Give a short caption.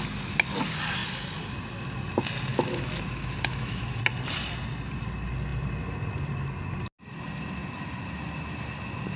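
Squid sizzling as it fries in a wok.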